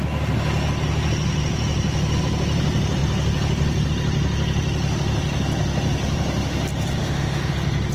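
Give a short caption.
Tractor engine running steadily under a constant load, driving a capstan winch that hauls in the rope of a beach seine net.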